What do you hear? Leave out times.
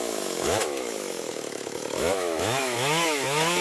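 Two-stroke chainsaw revved up and down over and over in quick, rhythmic swings of pitch, with a couple of short breaks.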